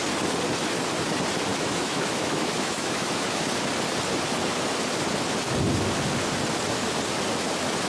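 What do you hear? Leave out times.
Hailstorm.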